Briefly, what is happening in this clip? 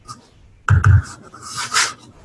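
Computer mouse and keyboard clicks at a desk.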